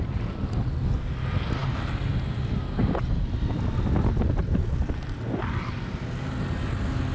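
Wind rushing over an action camera's microphone as an inflatable snow raft is towed fast across snow, over a steady low drone from the towing snowmobile's engine. A few short knocks come as the raft bumps over the snow.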